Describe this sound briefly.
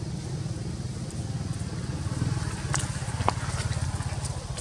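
Dry fallen leaves crunching and crackling in scattered sharp clicks under walking macaques, over a steady low rumble.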